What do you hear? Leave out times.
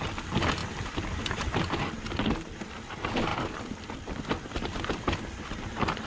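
Mountain bike running fast down a rocky, loose trail: tyres crunching over stones and gravel, and the bike rattling and knocking unevenly.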